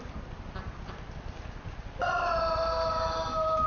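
A rooster crowing once: one long call of about two seconds that starts suddenly about halfway through and drops in pitch at the end.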